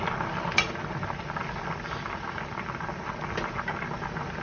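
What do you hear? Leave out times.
A pot of doenjang jjigae (soybean-paste stew) boiling hard, a steady bubbling.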